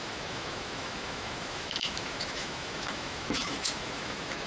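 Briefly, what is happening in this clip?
Light, separate clicks and taps of small thin wooden pieces and a glue stick being handled and set down on a cutting mat, about half a dozen in all.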